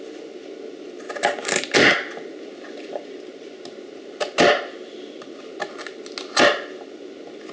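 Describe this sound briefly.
Chef's knife chopping peeled sweet potato into cubes on a bamboo cutting board.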